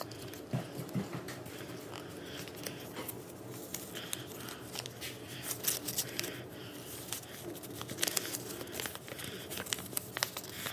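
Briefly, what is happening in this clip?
A sheet of paper being folded and creased by hand into a paper airplane: irregular crinkling with many short, sharp crackles as the folds are handled and pressed.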